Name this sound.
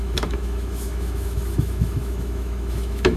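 knife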